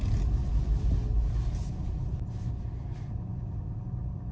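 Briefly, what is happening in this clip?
Car interior noise while driving: a steady low engine and road rumble.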